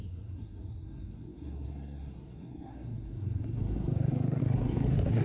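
Dirt bike engine running at low revs, growing steadily louder over the last few seconds as the bike comes up close.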